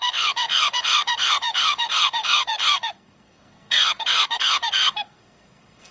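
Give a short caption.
Baby caique chicks screaming.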